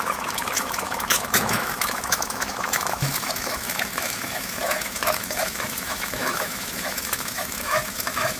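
Eggs frying in hot ghee in a frying pan, sizzling with many sharp pops ("snap, crackle, and pop"). About halfway through, a metal spoon starts scraping the pan in short repeated strokes as the eggs are stirred and scrambled.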